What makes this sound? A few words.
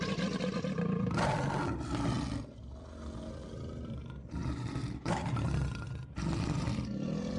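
lion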